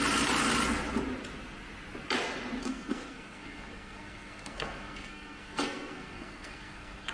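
Hands at work on a heavy-duty big-bag sewing machine: a loud rushing burst lasting about a second and a half, then scattered single clicks and knocks as parts of the machine are handled and adjusted.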